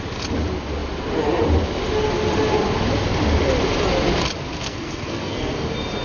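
A car running close by, its low rumble under a steady wash of noise, with indistinct voices behind it and a few sharp clicks.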